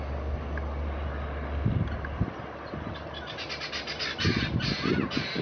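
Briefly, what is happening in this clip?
Passenger train running on a curve behind a diesel locomotive, heard at a distance.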